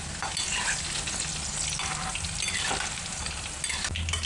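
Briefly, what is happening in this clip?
Cauliflower fritters deep-frying in hot oil in a metal kadai, a steady sizzle.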